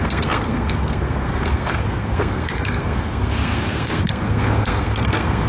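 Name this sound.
spray paint can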